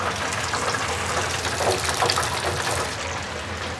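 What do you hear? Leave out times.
Steady hissing noise of a busy commercial kitchen, from the fryer and extractor hood.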